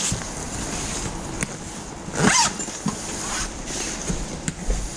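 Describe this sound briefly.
Zipper on a yellow insulated delivery backpack being pulled shut, with the bag's fabric rustling as it is handled.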